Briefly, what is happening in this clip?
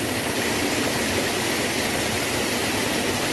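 Steady rushing water, like a fast stream.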